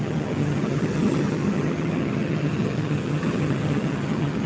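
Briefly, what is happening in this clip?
Steady rushing noise of the river's water pouring over rocks, mixed with wind buffeting the microphone.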